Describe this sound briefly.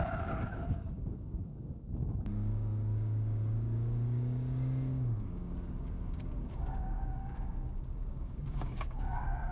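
Pickup truck swerving hard through a handling test: the tyres squeal in several bursts over the engine's rising and falling note and a steady road and wind rumble, with a few short clicks.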